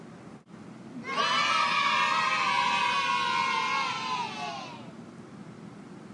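A group of children shouting together, many high voices at once. It starts about a second in, lasts about four seconds and trails off near the end, dropping slightly in pitch.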